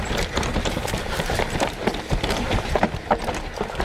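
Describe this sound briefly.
29er mountain bike descending rough dirt singletrack at speed: tyre noise over dirt and roots with many irregular knocks and rattles from the bike over a steady low rumble.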